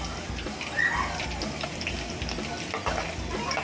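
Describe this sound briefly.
Milkfish pieces frying in hot oil in a wok, a steady sizzle with frequent sharp pops. A metal spatula scrapes and taps against the pan as the fried pieces are lifted out.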